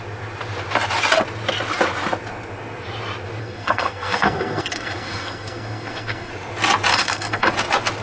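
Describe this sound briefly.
A metal spatula scraping and clicking against a frying pan on a gas stove, with plates and utensils knocked about on a small counter: scattered short clicks and scrapes over a steady low hum.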